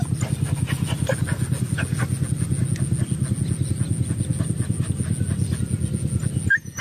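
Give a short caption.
Dogs digging and sniffing at a rat burrow.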